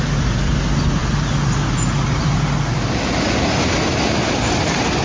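Steady outdoor background noise: an even rush with a low hum through the first three seconds or so.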